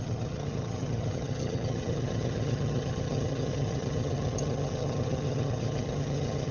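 Portable generator running with a steady, even hum, over the sizzle of fish fillets frying in butter in a skillet.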